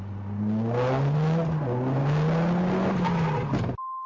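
A car engine revving hard, its pitch rising and falling. About four seconds in it cuts off and a short steady beep sounds.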